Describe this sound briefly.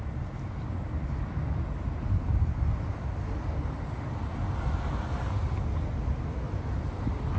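A car driving, heard from inside the cabin: a steady low rumble of road and engine noise.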